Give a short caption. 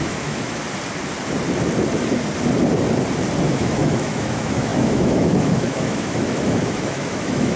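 Steady rain falling through a night thunderstorm.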